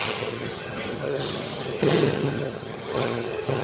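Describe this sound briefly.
Baseball bat swung hard through the air.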